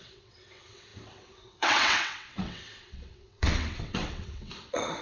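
Rivet gun setting mono rivets into the bus's kick plates: a few sharp knocks and thuds, each fading over most of a second, the loudest about two seconds in and again a little over three and a half seconds in.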